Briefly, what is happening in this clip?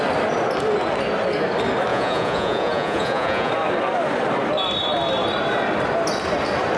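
Basketballs bouncing on a hardwood court amid a babble of voices, echoing in a large sports hall.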